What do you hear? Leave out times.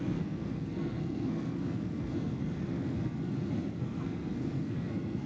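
Steady low cabin roar inside a Boeing 767-322ER airliner in flight, engine and airflow noise heard from a window seat.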